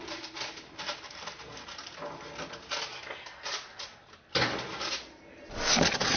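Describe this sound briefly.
A juicer's cardboard box being opened and unpacked.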